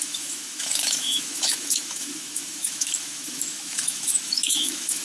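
Small backyard birds: rapid scattered clicks and taps, with a short high chirp about a second in and another, louder, near the end.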